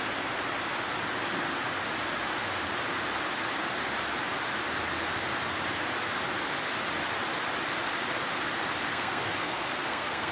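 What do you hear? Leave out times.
Heavy rain and water running over a flooded street make a steady, loud hiss.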